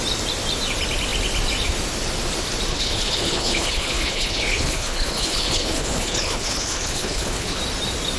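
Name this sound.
bird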